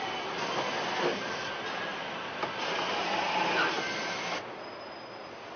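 Truck assembly-plant noise: a dense clatter of line machinery with short squeals and whines. It drops abruptly about four and a half seconds in to a quieter steady hiss.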